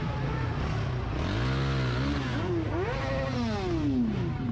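Engines of motorcycles and a quad bike rumbling at low speed, with the throttle blipped twice so the engine pitch rises and falls; the second rev is the loudest and sweeps down slowly near the end.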